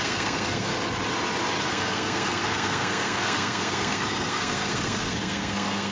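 Kubota DC-70 combine harvester's diesel engine running steadily as the tracked machine drives along.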